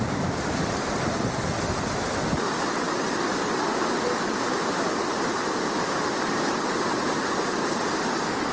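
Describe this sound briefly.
Fast-flowing floodwater of a swollen river rushing, a steady continuous wash of water noise.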